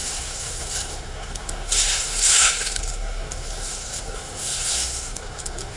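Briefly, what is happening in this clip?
Soaked rice poured into a steel pot of boiling water in four short, loud pours, with the water bubbling quietly between them.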